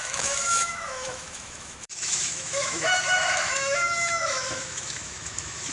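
A rooster crowing twice, each crow about two seconds long, the second starting about two and a half seconds in.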